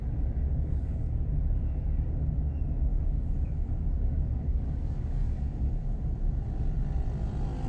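Car driving through city traffic: steady low engine and road rumble, with a brief hissing swell near the end.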